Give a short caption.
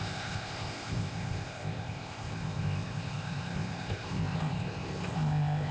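Diesel engine of a loaded Mahindra Loadking Optimo tipper truck idling steadily.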